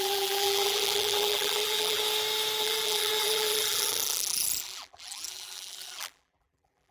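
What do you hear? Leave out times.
Cordless 18-volt hammer drill boring a 100 mm injection hole into a brick wall's mortar joint.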